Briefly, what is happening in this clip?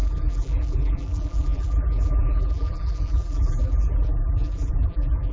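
Steady low rumble with a faint, even hum over it, picked up by a microphone riding on a slingshot ride capsule.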